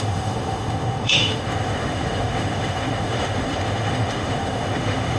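Coconut-milk sauce simmering in a wok of shrimp and vegetables: a steady, quiet bubbling hiss, with one sharp clack of the cooking utensil against the pan a little over a second in.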